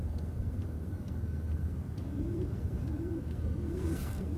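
A dove cooing: a run of short, soft, arching low calls repeating from about two seconds in, over faint regular ticking at about three ticks a second.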